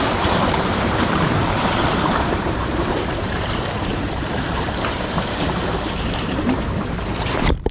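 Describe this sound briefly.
Waves washing against jetty rocks, a steady rush with wind on the microphone.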